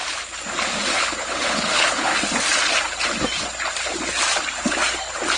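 Bare feet splashing through shallow stream water as a man wades quickly, about two splashes a second, dying away near the end.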